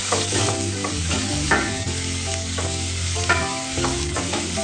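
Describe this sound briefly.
Chopped onion and green peppers sizzling with browned meat in a stainless steel pot, stirred with a wooden spoon that clicks and knocks against the pot many times.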